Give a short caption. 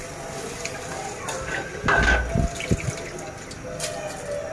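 Water boiling in a large aluminium pot of pea and potato broth.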